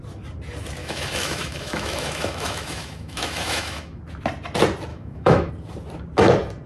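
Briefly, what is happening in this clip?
Tissue paper rustling and crinkling as sneakers are handled and lifted out of a cardboard shoebox, with several sharp knocks from handling the shoes and box.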